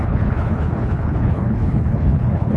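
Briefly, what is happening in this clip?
Steady low drone of a large propeller aircraft's engines, a continuous rumble.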